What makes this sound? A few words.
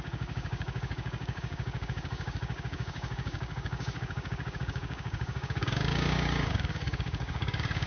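vehicle engine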